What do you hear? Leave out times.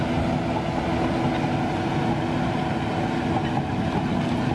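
John Deere 850K crawler dozer's diesel engine running steadily under load while the blade pushes sand and dirt, with the steel tracks clattering.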